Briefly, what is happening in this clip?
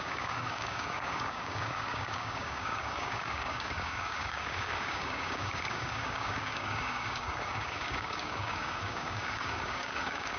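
A noisy bicycle rolling along a gravel path, its tyres crunching steadily with a fine crackle.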